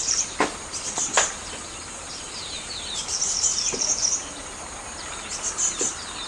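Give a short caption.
Small birds chirping and twittering in quick high bursts, with short downward-sweeping call notes, over a steady high insect-like hiss.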